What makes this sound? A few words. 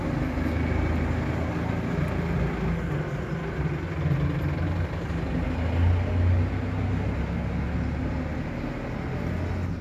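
vehicle engine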